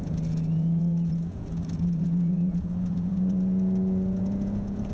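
Audi S4 engine under hard acceleration, heard from inside the cabin. The engine note climbs, breaks briefly about one and a half seconds in, then climbs steadily again.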